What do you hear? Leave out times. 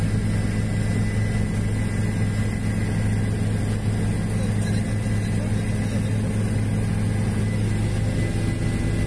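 Helicopter cabin noise in flight: the engine and rotor run with a loud, steady drone.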